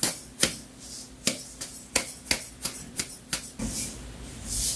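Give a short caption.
Stainless steel drum sieve being tapped to sift sugar and salt into a bowl.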